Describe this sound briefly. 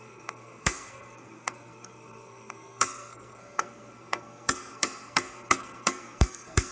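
Hammer striking a pin punch, tapping the small bull gear's dowel pin down through a Bridgeport step-pulley J-head housing.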